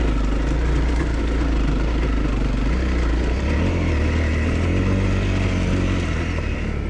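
Dirt bike engine running at a fairly steady, low speed, its pitch shifting slightly a few times.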